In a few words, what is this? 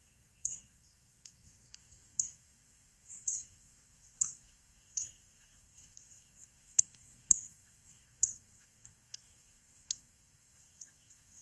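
bird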